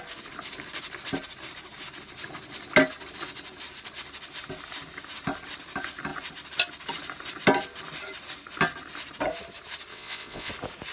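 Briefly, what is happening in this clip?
Fish and vegetable broth boiling in a stainless steel pot with a steady hiss, broken by a number of sharp metal clinks of a ladle against the pot.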